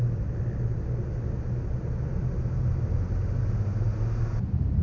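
2021 Toyota Tacoma TRD Off Road's engine running steadily at low speed, with wind and tyre hiss, heard from a camera mounted on its hood. About four and a half seconds in, the hiss abruptly drops away and only the low hum remains.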